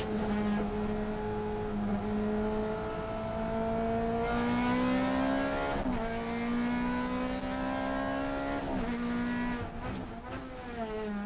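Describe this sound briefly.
Ferrari F430 GT race car's V8 engine at racing speed, heard from inside the cockpit: its pitch climbs under acceleration and drops sharply at each gear change, several times over.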